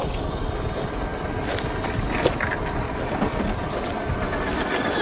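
Scale RC crawler truck driving over rough ground: a steady crunching, scraping clatter from the tyres and drivetrain, with scattered clicks and one sharper click about two seconds in.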